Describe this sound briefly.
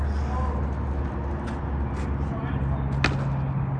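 Outdoor street ambience.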